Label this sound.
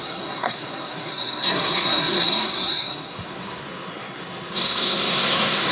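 tape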